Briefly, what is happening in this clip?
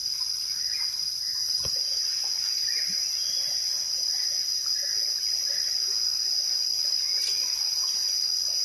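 Steady high-pitched chorus of jungle insects.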